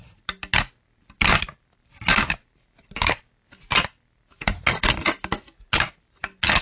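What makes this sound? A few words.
wooden sticks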